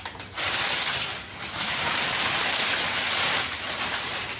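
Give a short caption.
Crumpled brown kraft packing paper rustling and crinkling in irregular bursts as it is pulled and pushed around inside a wooden shipping crate, along with thin aluminium sheet-metal skins being lifted and shifted.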